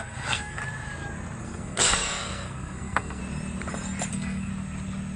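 Banana flower being handled, peeled and cut with a small knife: light clicks and scrapes, with one loud, short rustle of the fibrous bracts about two seconds in.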